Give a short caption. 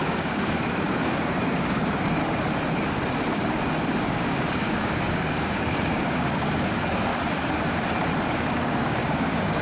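UH-60 Black Hawk helicopter running on the ground with its rotor turning: a loud, steady, even rush of twin turbine engines and rotor.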